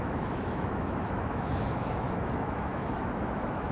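Steady outdoor street noise: a low rumble of road traffic.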